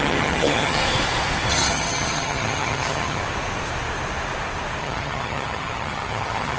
Soundscapes > Urban
Recording of an old passenger train with mechanical clatter, rhythmic wheel sounds and atmospheric rail ambience. Recorded on Zoom H4n Pro (stock mic) Main sound recorded at: #0:10 train going towards station (end of railway) #1:00 same train going back
old, sounds, ambience, vintage, railway, field, industrial, soundscape, passenger, passing, railroad, recording, train, journey, tracks, transportation, wheels, environment, travel, mechanical, locomotive, transport